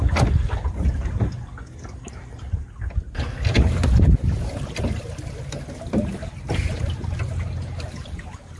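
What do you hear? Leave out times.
Small open sailboat under way on choppy water: water slaps and splashes against the hull at irregular intervals.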